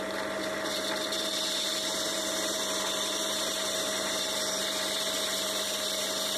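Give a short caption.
CL250M mini lathe running with a steady motor hum while a wet diamond file grinds into a spinning borosilicate glass test tube with a high gritty hiss.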